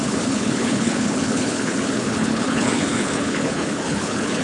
Brabanter Str., Köln, Deutschland - Storm Eunice
Storm Eunice recorded with the small Roland Wearpro Mics which have spent the last 18 months outside in front of my window. No doubt the greatest fun to be had for under 10 euros.
Nordrhein-Westfalen, Deutschland, 18 February 2022